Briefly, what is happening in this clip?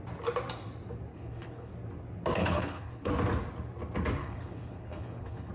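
A dishwasher being cleaned by hand: a string of separate scrapes and sliding knocks.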